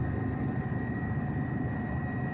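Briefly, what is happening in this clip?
Aircraft engine running steadily.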